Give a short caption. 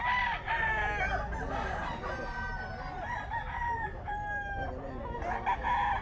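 Several roosters crowing, their long calls overlapping one another.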